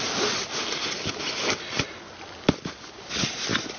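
Nylon rucksack being pushed and settled onto a sleeping mat inside a tent: fabric rustling, with two sharp clicks about two seconds in, under a second apart, and more rustling after.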